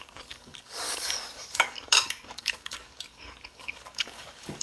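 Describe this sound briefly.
Sounds of eating at a table: metal cutlery clicking against plates, with chewing and some crunching. The clicks are scattered and irregular, a few of them louder.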